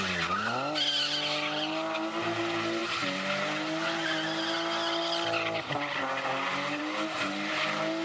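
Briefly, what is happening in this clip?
Nissan R33 Skyline coupe doing a donut burnout.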